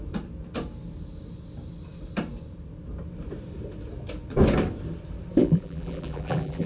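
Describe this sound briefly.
Clicks and knocks of handling in a stopped train's driver's cab, about nine in all.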